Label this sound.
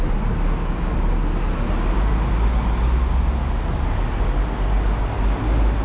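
road traffic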